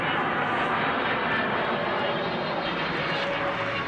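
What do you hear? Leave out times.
Boeing 777's twin GE90 turbofan engines on final approach with gear down: a steady jet rumble with a faint whine, growing louder as the airliner closes in.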